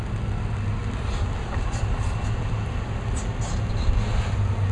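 Hydraulic excavator's diesel engine running steadily, with a few faint clinks around the middle.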